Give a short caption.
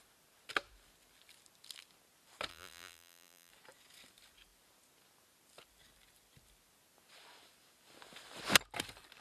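Hatchet chopping firewood.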